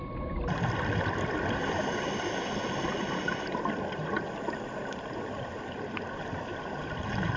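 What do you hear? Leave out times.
Underwater ambience heard through a dive camera's housing: a steady muffled rush of water.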